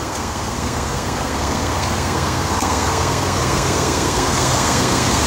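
Low, steady rumbling background noise that slowly grows louder, with one faint click about two and a half seconds in.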